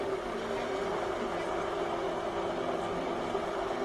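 A steady mechanical hum with a constant low drone that does not change.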